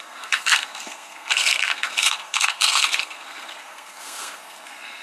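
Small stones in a plastic pot clicking and rattling as they are handled: two sharp clicks, then about a second and a half of rattling clicks.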